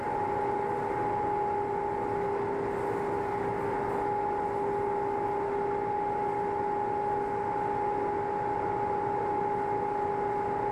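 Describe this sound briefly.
A machine running steadily: a constant hum on two even tones over a rushing noise, with no change in speed.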